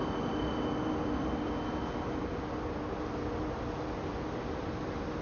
Grevenbroich, Germany - Gantry moving along the coal mountain, cracking as it goes
A lorry passes, the conveyer belts stop, an alarm sounds and one of the huge gantries that straddle the coal mountains very slowly changes position. I am observing this from amongst trees. It is a very windy morning.
2 November 2012, 12:36